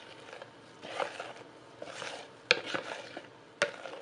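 Thick cake batter pouring and plopping softly into a bowl of whipped egg whites, in a few irregular soft swells. Two sharp clicks, about a second apart, stand out past the middle.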